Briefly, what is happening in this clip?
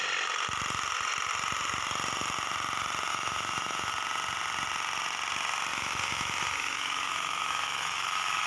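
Electric demolition hammer (jackhammer) with a wooden block fitted on its bit, hammering continuously as a makeshift tamping rammer to compact gravel.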